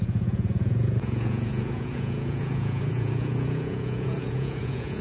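An engine idling close by with a steady, fast-pulsing low rumble. About a second in, a hiss of fish frying in a wok of hot oil joins it.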